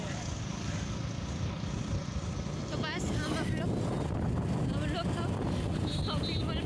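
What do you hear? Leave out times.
Two-wheeler ridden along a road: steady engine and wind rush on the microphone, with other traffic passing.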